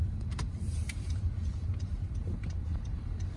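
Steady low rumble of a car driving slowly, heard from inside the cabin: engine and tyre noise, with a few faint clicks.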